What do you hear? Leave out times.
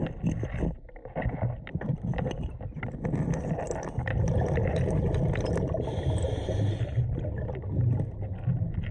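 Scuba diver breathing through a regulator underwater.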